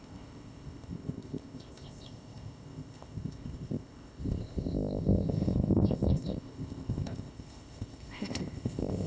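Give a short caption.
Scattered light clicks and clinks from the line head of a wheeled string trimmer being handled as its trimmer line is replaced, over a low rumble.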